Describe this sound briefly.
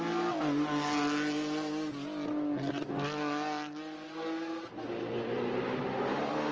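Racing cars on a hillclimb course accelerating past one after another at full throttle, their engines revving up and dropping back in pitch with each gear change.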